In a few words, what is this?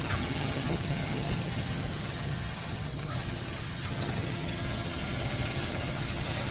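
motorcycle engine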